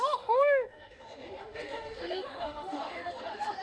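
Several people talking over one another in lively chatter, with one loud voice swooping in pitch in the first second.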